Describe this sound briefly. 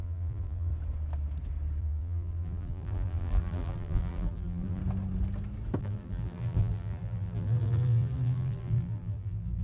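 Jeep engine running at low speed on a rough dirt trail, heard from inside the cab, its note rising and falling with the throttle.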